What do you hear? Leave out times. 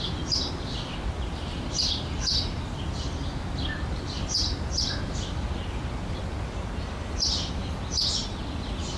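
Canaries chirping in short, high calls.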